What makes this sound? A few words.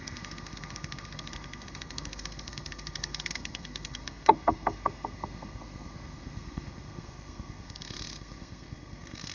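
scraping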